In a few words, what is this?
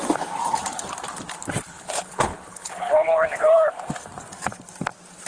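siren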